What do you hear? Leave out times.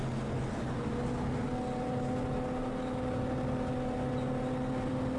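Cabin sound of a Volvo B12M bi-articulated city bus under way: a steady engine and drivetrain rumble.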